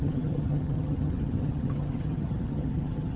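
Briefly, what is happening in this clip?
Irisbus Crossway 12M bus running under way.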